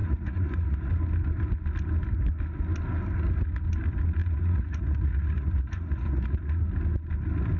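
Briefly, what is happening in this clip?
Steady, loud low rumble of road vibration and wind picked up by a GoPro Hero 2 mounted on a bicycle's seat post while riding on asphalt.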